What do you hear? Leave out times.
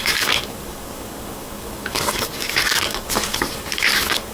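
Paper pages of a Blu-ray booklet being turned and flipped by hand: a series of short papery rustles and flicks.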